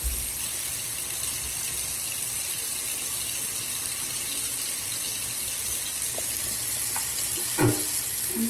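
Bathroom sink faucet running steadily into the basin, shut off abruptly just before the end. A single brief knock comes about seven seconds in.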